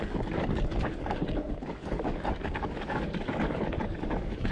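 Mountain bike clattering and rattling over a rough trail, a dense run of knocks and clicks over a steady rumble.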